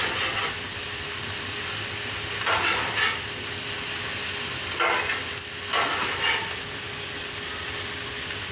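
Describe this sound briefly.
Fried rice sizzling steadily on a Blackstone flat-top steel griddle.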